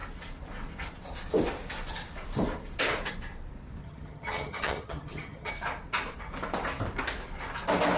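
Packing material being handled: a clear plastic sheet rustling, with scattered short knocks and scrapes. The loudest rustle comes near the end.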